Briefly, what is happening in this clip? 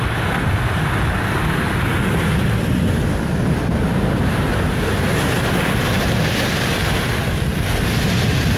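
A flash-flood debris flow of grey mud and rocks surging down a stream channel: a loud, steady, deep rushing.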